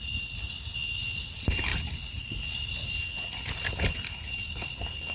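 Steady high-pitched insect chorus, with scattered light crackles and one sharper snap a little under two seconds in from footsteps and hands in dry forest leaf litter.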